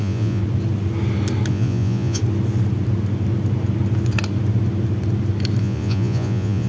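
Small metal pocket watch being handled: a few faint, irregular sharp clicks, about seven in all, over a steady low hum.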